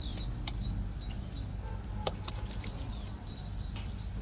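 Two sharp clicks from handling a small plastic bottle of oil, one about half a second in and one about two seconds in, over a faint steady background with a few short high chirps.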